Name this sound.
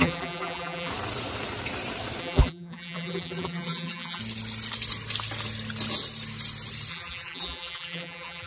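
water tap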